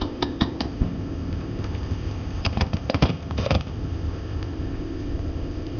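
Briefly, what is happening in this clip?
Petrol station fuel dispenser humming steadily while a motorcycle tank is filled.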